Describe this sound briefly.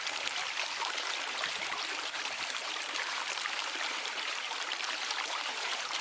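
Rushing stream water, a steady splashing flow.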